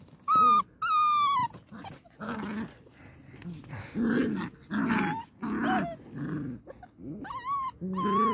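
Beagle puppies play-fighting: two high-pitched yelps about half a second in, then a string of short puppy growls, and high whines and yips mixed with low grumbling near the end.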